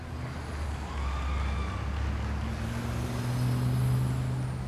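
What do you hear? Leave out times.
Road traffic.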